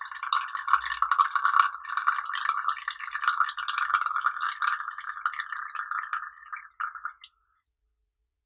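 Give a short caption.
A thin, steady stream of tea poured from a glass pitcher into a tall ribbed glass cup, trickling and splashing, its pitch rising slowly as the cup fills.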